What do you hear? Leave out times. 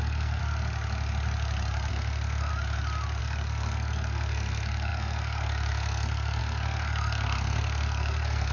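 Ghazi diesel tractor's engine running steadily under load as it pulls a tined cultivator through field stubble. The drone is even and low-pitched, with no change in speed.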